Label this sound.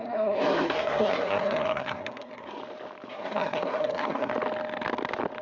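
vacuum cleaner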